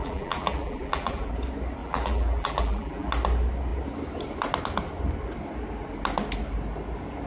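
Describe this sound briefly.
Small tactile push buttons on a breadboard clicking under a finger, in irregular single and paired clicks.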